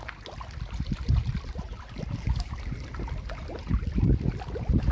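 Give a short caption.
Water splashing and gurgling as a crowd of pangasius catfish churn and gape at the surface of a farm pond, irregular and mixed with low rumbling buffets.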